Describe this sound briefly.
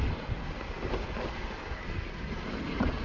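Wind rushing over an action camera's microphone as a mountain bike rolls down a dirt trail, with a steady rumble of the tyres and the bike rattling over roots and rocks.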